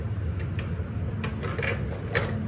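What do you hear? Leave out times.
Plastic fairing panels on a Suzuki GSX-R750 being handled and pried loose.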